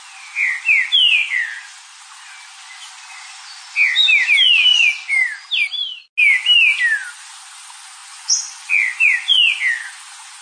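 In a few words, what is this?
songbird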